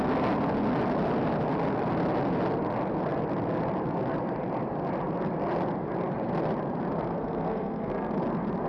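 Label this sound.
jet aircraft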